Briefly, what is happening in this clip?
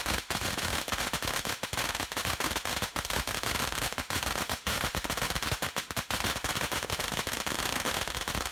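A long string of firecrackers burning on pavement, cracking in rapid, continuous succession.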